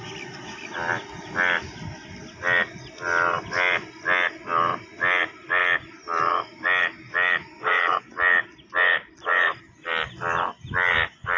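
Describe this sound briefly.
Indian bullfrogs, yellow breeding males in a rain-filled pond, croaking in a monsoon breeding chorus.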